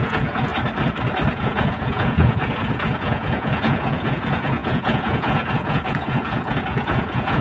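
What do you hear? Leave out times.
Fishing boat's engine running steadily at low speed, with a fast, even low beat.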